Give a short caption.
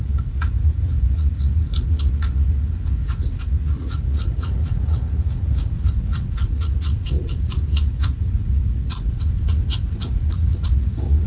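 Fine-toothed metal comb scratching across the scalp to lift dry dandruff flakes.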